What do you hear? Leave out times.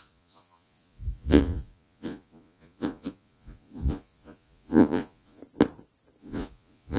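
A person chewing something crunchy with the mouth closed.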